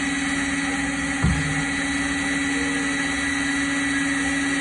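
Steady machine hum with a constant low tone and a fainter high tone, and one short knock about one and a half seconds in.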